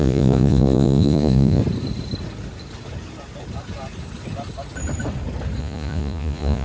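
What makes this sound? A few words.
vehicle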